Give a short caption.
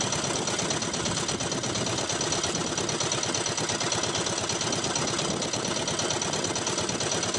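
Small outrigger boat engine running steadily at idle, with a fast, even beat.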